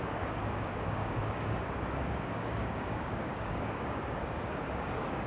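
Steady noise of heavy traffic on a busy multi-lane city road: engines and tyres blending into one continuous sound with a low rumble underneath.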